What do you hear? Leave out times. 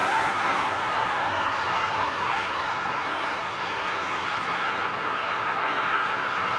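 Jet airliner engine noise, a steady rushing sound with a whining edge.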